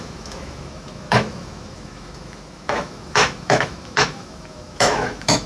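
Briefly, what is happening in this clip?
Metal spoon knocking and scraping against a granite-coated non-stick frying pan while stirring thick pav bhaji.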